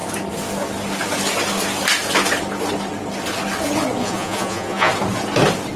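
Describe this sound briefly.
A steel shamshir sword in a cutting test, slashing water-filled plastic bottles and bamboo stalks.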